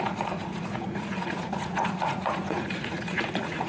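Small spoon stirring a thin yeast, water and flour mixture in a plastic bowl: irregular light taps and scrapes against the bowl's sides, growing louder and more frequent about halfway through.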